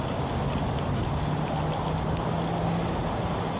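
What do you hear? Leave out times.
Wind buffeting the microphone.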